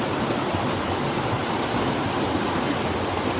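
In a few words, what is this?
creek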